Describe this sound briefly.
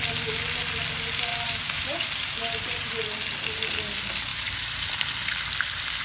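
Chicken pieces frying in oil in a pan: a steady sizzle with a few scattered crackles.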